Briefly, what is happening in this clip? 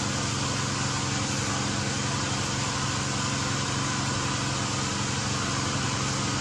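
A small engine running steadily, an even drone with no change in speed.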